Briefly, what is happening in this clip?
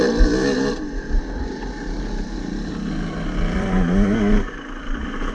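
Off-road motorcycle engine revving.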